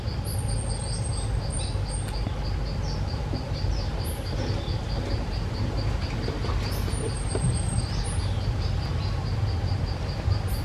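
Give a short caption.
Insects trilling steadily in a fast, even, high-pitched pulse.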